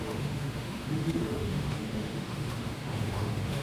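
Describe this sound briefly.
Steady background hiss with faint, low murmuring voices and a scattering of light clicks.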